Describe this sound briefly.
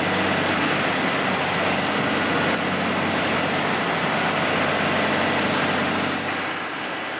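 Diesel engine of a John Deere 250G LC excavator fitted with an earth auger, running steadily at a working pace.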